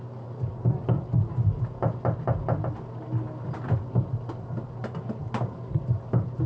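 A run of irregular sharp knocks and taps, at times several a second, over a low steady hum.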